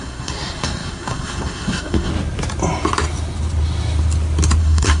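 Hinged wooden back of a contact printing frame being fitted and pressed into place by hand. It gives a few light clicks and knocks, the sharpest near the end, over a low hum.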